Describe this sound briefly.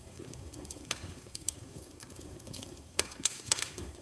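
Crackling like a fire burning: irregular sharp pops over a low steady rumble.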